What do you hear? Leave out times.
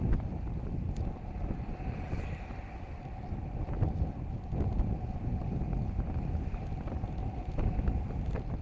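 Wind buffeting the microphone of a camera on a moving road bicycle, a continuous heavy low rumble mixed with road noise.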